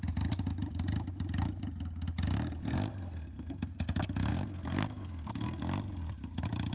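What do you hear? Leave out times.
Custom Triumph motorcycle engine running loudly, revved up and down again and again, with sharp crackles from the exhaust throughout.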